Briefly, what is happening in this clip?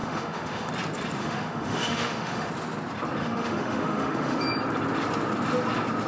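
Inside a moving route bus: the engine and drivetrain run with a steady whine over road noise and occasional rattles.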